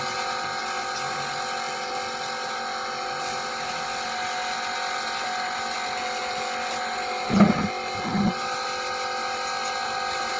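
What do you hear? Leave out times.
Spray-gun rig running steadily with a constant whine, spraying wood finish onto a small wooden chair.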